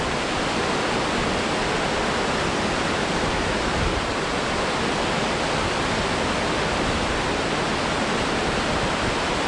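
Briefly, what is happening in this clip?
Small waterfall: water pouring and splashing onto rock in a steady, even rush.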